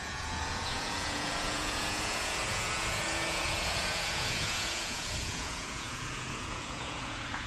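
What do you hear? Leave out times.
A motor vehicle passing on the street.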